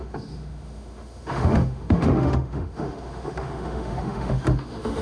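John Deere 245 excavator's diesel engine running steadily under load as its bucket is dragged back, scraping along the dirt floor of the trench, with the loudest grinding scrapes about one and a half to three seconds in and a short sharp one near the end.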